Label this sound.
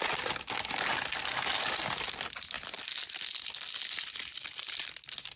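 food packaging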